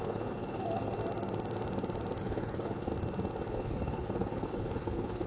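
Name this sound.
motor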